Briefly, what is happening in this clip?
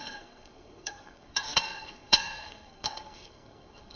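Metal tongs clinking and scraping against a stainless steel frying pan as chips are stirred, a dozen or so irregular ringing taps. Under them is a faint steady sizzle of the chips frying in hot oil.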